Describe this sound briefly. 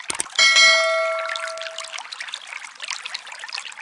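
Tabletop water fountain running, water trickling steadily down its grooved back panel onto pebbles in its basin.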